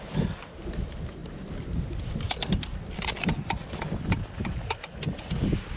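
Wind buffeting the microphone in uneven gusts, with a quick run of about a dozen sharp clicks a little under halfway through.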